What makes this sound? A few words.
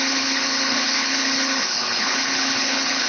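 CNC router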